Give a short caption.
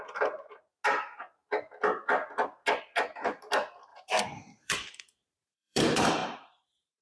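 Nut driver tightening a fastener.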